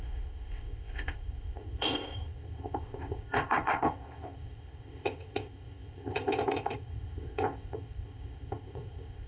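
Small glasses and dishes being handled on a low wooden table: scattered sharp clicks and knocks, the loudest a quick run of four about three and a half seconds in, with a short rustle of cloth before it.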